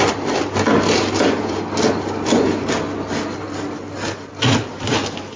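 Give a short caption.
Long kitchen knife sawing through the crisp crust of a baked focaccia on a wooden cutting board.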